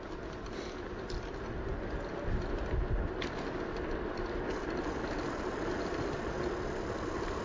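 A steady mechanical hum, like a vehicle motor running, with low gusts of wind buffeting the microphone about two to three seconds in.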